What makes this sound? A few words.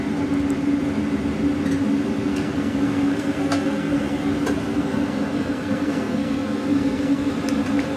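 machine hum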